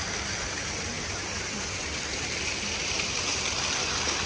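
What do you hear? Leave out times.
Small ornamental fountain jets splashing into a shallow water channel: a steady rush of falling water.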